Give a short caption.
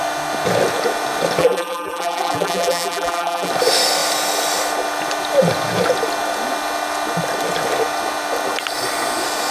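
Scuba diver's regulator breathing, heard underwater over a steady hum.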